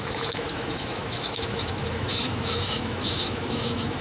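Outdoor forest ambience: faint insects chirping in short repeated pulses, mostly in the second half, with two brief high whistles near the start and a few light clicks.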